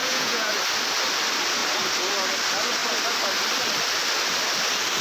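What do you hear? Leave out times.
Fast-flowing mountain river rushing over rocks in white-water rapids, a loud steady roar close at hand. Faint voices of people talking can be heard under it.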